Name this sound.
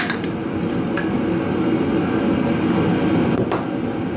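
forge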